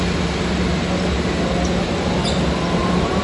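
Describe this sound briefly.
JR EF64 1000-series electric locomotive hauling an E127 series EMU, running with a steady mechanical hum.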